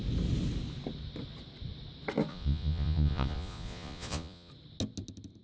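Sharp clicks and knocks about a second apart, then a quick run of small clicks near the end, from handling a minivan's sliding door and the water-tank compartment panel.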